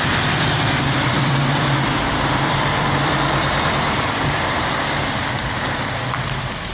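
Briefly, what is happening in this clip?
Heavy diesel vehicle running and pulling out of muddy ruts.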